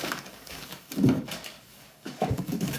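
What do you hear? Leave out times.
Hands rummaging inside a cardboard shipping box: cardboard flaps scraping and the packed contents rustling and knocking in a few short, uneven spells.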